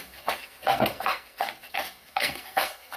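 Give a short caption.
Whole fish being tossed in a plastic colander to coat them in oil and spices.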